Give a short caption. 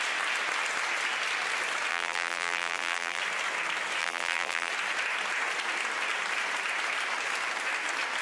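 Concert audience applauding steadily, a dense, even clapping that holds one level throughout.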